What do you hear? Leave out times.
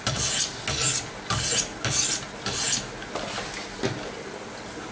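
Wicked Edge diamond sharpening stones scraping along the edge of a clamped Benchmade 484's M390 steel blade.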